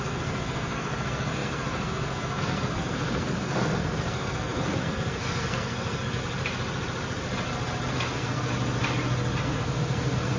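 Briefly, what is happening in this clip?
Paris Métro train rumbling into the station and braking to a stop.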